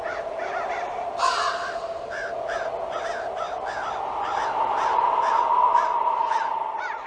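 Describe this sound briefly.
Crows cawing over and over.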